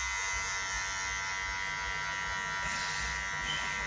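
Electric hair trimmer buzzing steadily as it cuts along the hairline.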